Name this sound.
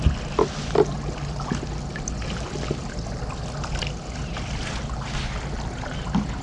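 boat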